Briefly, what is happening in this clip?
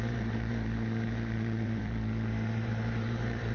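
Single-cylinder Briggs & Stratton flathead engine of a racing kart at full throttle, close to the engine.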